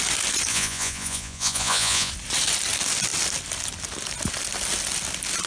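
Close-up rustling and crackling of dry pine needles and fallen leaves as hands dig through the forest litter to work a mushroom loose, with many small ticks and a louder stretch a little under two and a half seconds in.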